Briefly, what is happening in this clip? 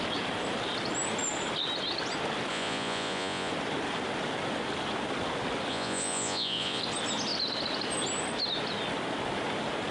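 Steady rushing noise like running water.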